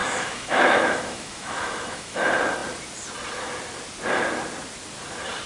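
A person breathing close to the microphone, a soft breath about once a second, in and out.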